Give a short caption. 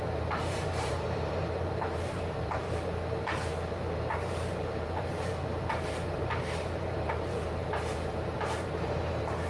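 A marker tapping and rubbing on paper over a wooden tabletop.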